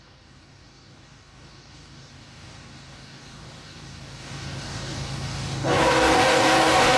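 An oncoming train's rumble grows steadily louder as it approaches on the track. About five and a half seconds in, the locomotive's air horn sounds suddenly and very loud, a steady chord of several tones.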